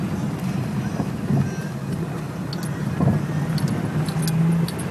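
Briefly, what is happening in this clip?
Car engine and road noise heard from inside the cabin while driving slowly, a steady low rumble with a few scattered small clicks and rattles.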